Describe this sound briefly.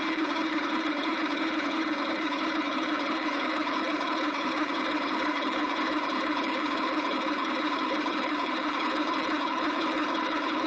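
Simulated tank engine idling, played through the onboard speaker of a Tamiya Tiger I RC model tank's sound unit: a steady, evenly pulsing engine sound with no deep bass.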